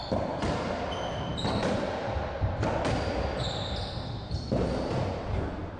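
Racketball ball being struck by rackets and hitting the court walls, about six sharp hits a second or so apart, each echoing in the enclosed squash court, with short squeaks of trainers on the wooden floor in between.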